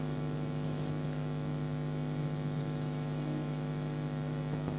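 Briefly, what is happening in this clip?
Steady electrical mains hum, a low buzz with many evenly spaced overtones that does not change.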